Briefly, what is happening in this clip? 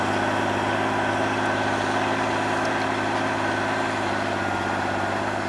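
John Deere 8200 tractor's six-cylinder diesel engine running steadily under load while pulling a plough through the soil, with a thin steady whine above the engine note. It grows steadily fainter as the tractor moves away.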